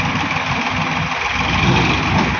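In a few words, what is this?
tractor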